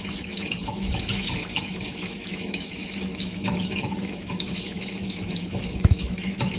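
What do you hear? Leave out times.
Thin stream of water running steadily from a pull-down kitchen faucet into a steel sink, with a steady low hum underneath and a few faint clicks.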